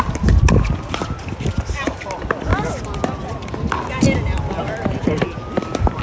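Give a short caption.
Pickleball paddles hitting a plastic ball: many sharp, irregular pops from this and the neighbouring courts, over players' voices.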